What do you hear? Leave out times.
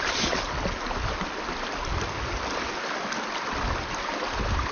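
Shallow river riffle: water rushing and splashing steadily over and around boulders.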